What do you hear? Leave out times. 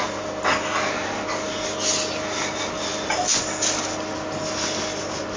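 A towel rubbing over a wet Labrador's coat, with the dog breathing as it squirms on the floor.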